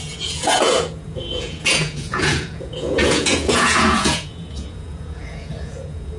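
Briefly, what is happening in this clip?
Steel spoon clinking and scraping against a stainless steel plate and thali as food is served out: a scattered run of sharp clinks.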